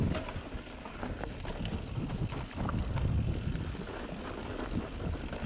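Mountain bike rolling fast down a dirt singletrack: tyre noise on the dirt with the bike rattling in many short sharp clicks, under a rough low rumble of wind on the microphone.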